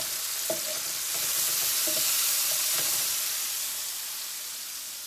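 Sliced mushrooms sizzling in a frying pan while a wooden spatula stirs them, knocking and scraping against the pan a few times in the first half. The sizzle swells in the middle and fades toward the end.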